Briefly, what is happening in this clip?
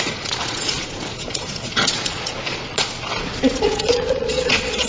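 Keys and metal handcuffs clinking and jangling as the cuffs are unlocked and taken off: a scatter of sharp metallic clicks.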